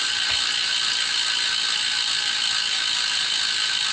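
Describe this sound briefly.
Novatec NT-D362-SB rear hub freewheeling, its freehub pawls clicking over the ratchet as a dense, continuous, high-pitched buzz while the wheel spins and the cassette is held still. It grows slightly quieter as the wheel slows.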